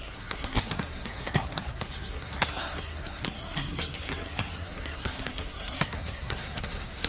Ln., Sec., Zhongshan N. Rd., 淡水區正德里 - Next to the basketball court
Next to the basketball court, Traffic Sound